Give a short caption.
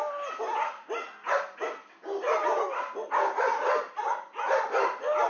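Several dogs barking in quick, overlapping runs, with short pauses now and then.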